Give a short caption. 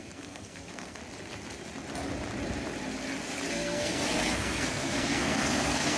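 A heritage tram running along wet street tracks, with the hiss of a car's tyres on the wet road.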